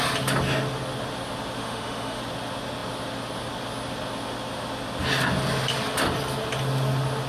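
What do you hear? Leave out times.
Mupem WIN 6500 CNC lathe running with a steady hum.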